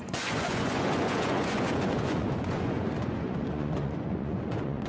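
The main Beirut port explosion at close range: a sudden, very loud blast about a third of a second in, then a long rushing roar of the blast wave that slowly dies down, with a few sharp cracks near the end.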